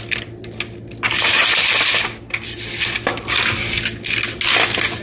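Dry panko breadcrumbs rustling and crunching as a hand scoops and presses them onto a battered corn dog in a disposable aluminium foil pan, the foil crinkling under the hand. A few faint ticks come first, then louder, uneven bursts of rustling from about a second in.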